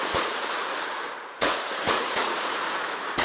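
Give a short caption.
Aerial fireworks bursting overhead.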